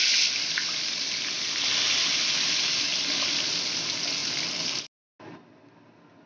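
Pieces of bhola fish frying in hot oil in a steel wok, a loud steady sizzle. It cuts off about four and a half seconds in, and a much quieter sizzle of the oil alone follows.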